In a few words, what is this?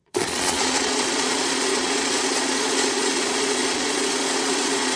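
blender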